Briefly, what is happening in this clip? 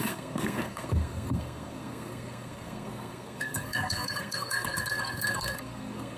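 A metal spoon stirring tea, clinking and scraping against the sides of a mug and a pot in several bouts. Some clinks ring briefly.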